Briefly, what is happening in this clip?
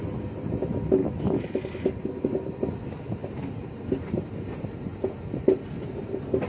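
Passenger train coaches running along the track, heard from an open coach door: a steady rumble broken by irregular sharp clacks of the wheels over rail joints.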